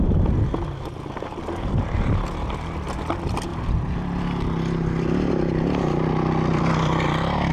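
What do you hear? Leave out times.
Mountain bike ridden over a dry dirt trail. Wind buffets the action camera's microphone, the tyres crunch over gravel and the bike rattles and knocks.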